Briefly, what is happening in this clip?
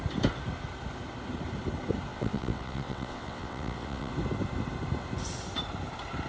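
Peterbilt 520 garbage truck with an Amrep HX-450 automated side-loader body, its engine running as it works the curb.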